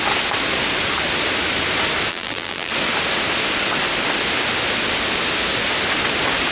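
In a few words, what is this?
ambience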